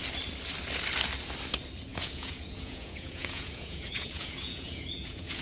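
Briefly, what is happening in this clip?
Footsteps crunching and rustling through dry fallen leaves on a woodland floor, with a couple of sharper snaps along the way. A small bird chirps in short bursts of repeated high notes.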